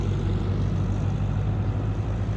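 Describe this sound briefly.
Diesel tractor engines running hard under load as a John Deere tractor tows a Sonalika DI 750 tractor and its loaded trolley, stuck in the soft field, on a chain.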